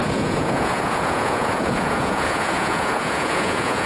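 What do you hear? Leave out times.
Electric motor and propeller of a Skywalker 1900 FPV plane heard from the onboard camera: a steady whine over heavy wind rush.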